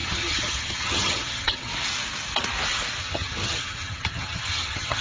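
Mutton masala frying in a pot with a steady sizzle, while a spoon stirs it, knocking against the pot in several sharp clinks, the loudest a little under two seconds in.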